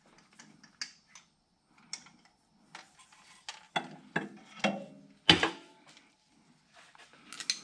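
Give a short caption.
Scattered clinks, clicks and knocks of hand tools and coil packs and spark plugs being handled in the engine bay.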